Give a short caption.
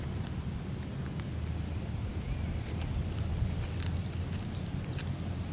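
Cat chewing on a freshly killed chipmunk.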